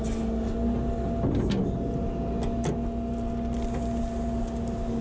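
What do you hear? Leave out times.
EZ Pack rear-loader garbage truck running, its engine and hydraulics giving a steady pitched hum, with a few sharp metal clanks.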